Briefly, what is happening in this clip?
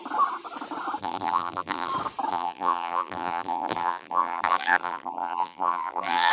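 White-breasted waterhen calls.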